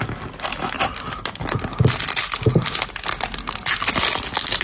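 A Yu-Gi-Oh booster pack's foil wrapper being torn open and crinkled by hand: a dense crackle that gets louder from about two seconds in.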